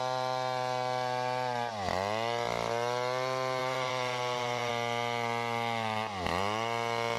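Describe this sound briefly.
A Stihl chainsaw rip-cutting a large coconut log lengthwise, running at high revs under load.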